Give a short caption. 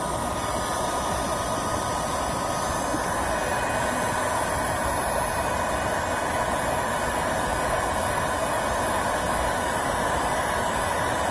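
Electric heat gun running steadily.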